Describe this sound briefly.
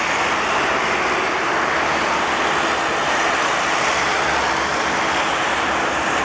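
Cars and vans of a race convoy passing close by on a road, a steady rush of engine and tyre noise with low engine rumble.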